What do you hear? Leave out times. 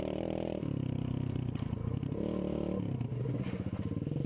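Zongshen 125cc single-cylinder four-stroke pit bike engine being ridden, its pitch rising and falling over and over as the throttle is opened and closed, with several brief dips.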